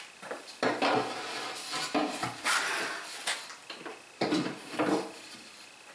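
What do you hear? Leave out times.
Wooden boards knocking and scraping as they are handled and set against a workbench.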